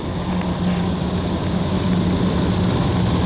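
A faint steady low hum over a background hiss, slowly growing louder, with a couple of faint clicks.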